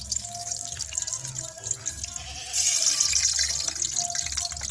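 Hot cooking oil sizzling in a frying pan over a wood fire as scotch bonnet pepper is put in to fry for flavour; the sizzle grows louder about three seconds in.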